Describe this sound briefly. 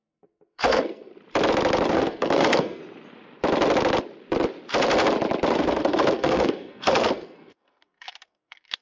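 M249 Squad Automatic Weapon light machine gun firing short bursts one after another, each burst trailing off in a ring of echo.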